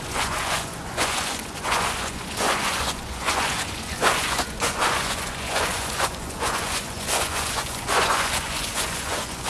Sound effects > Human sounds and actions
Walking barefoot on thick artificial grass in a small suburban backyard. Some faint suburban ambience (birds etc) can be heard in the background.